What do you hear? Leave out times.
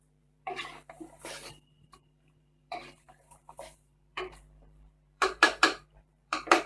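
A spatula stirring mutton and masala in an aluminium pressure cooker, scraping and knocking against the pot.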